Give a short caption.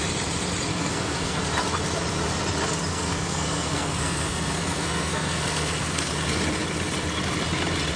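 Komatsu D85 crawler bulldozer's diesel engine running steadily under load as the dozer pushes broken rock and soil with its blade.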